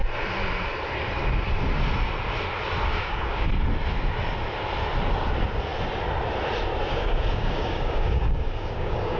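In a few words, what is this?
jet engine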